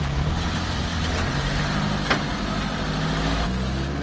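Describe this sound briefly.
Suzuki Samurai engine revving up and down as the rig crawls over boulders.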